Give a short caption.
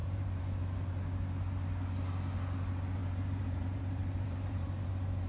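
Bus cruising at steady speed, heard from inside the passenger saloon: a constant low engine drone with road and tyre noise, and a few brief faint swells of hiss.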